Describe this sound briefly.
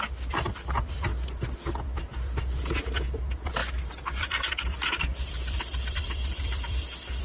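Scattered light clicks and taps of an adjustable wrench and fingers working the compressor's pressure regulator fitting and plastic knob, over a faint steady low hum.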